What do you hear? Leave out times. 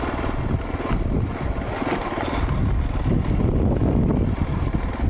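Motor vehicle engine running steadily while driving a dirt trail, with the rumble of the ride.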